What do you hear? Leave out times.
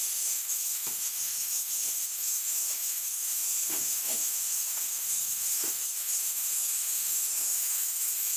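Chopped onions frying in oil in a stainless steel pan, sizzling with a steady high hiss.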